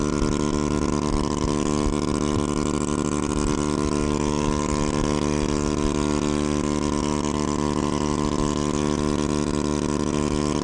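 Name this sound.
scooter engine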